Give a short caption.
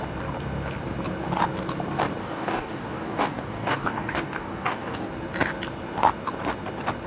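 Close-miked crunching and chewing of a raw onion slice.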